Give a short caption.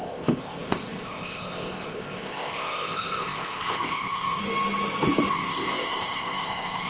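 Cut MDF pieces knocking sharply against the board a few times as they are lifted out of the sheet, over a steady machine hum.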